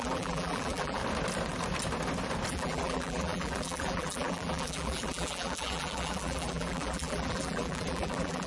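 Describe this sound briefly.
Steady rain on a parked car, heard from inside the cabin, with close-up eating sounds of fries being chewed and handled, many small clicks and crackles.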